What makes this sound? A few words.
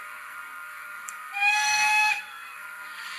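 locomotive whistle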